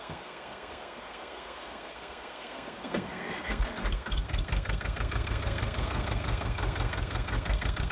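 Shallow river rushing steadily. About three seconds in, the small SAME tractor's diesel engine is cranked and catches, then runs with a fast, even chugging beat.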